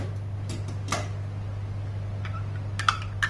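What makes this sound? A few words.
spoon stirring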